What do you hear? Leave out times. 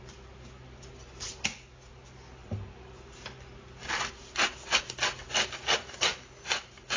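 Wooden pepper mill being twisted to grind pepper.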